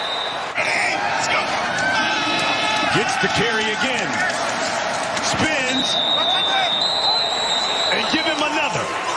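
Field sound of a college football game: players shouting and pads thudding as a goal-line play piles up. About five and a half seconds in, a referee's whistle blows a long steady blast to end the play, and a second whistle joins it near the middle of the blast.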